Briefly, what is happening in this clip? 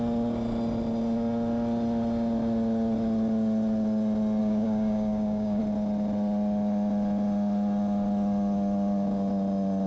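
Beta RR 50cc enduro motorcycle's two-stroke engine running at steady road-riding revs.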